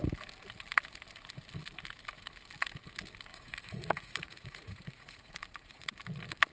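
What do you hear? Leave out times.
Underwater sound picked up through a camera housing: scattered sharp clicks and crackles over a muffled wash of moving water.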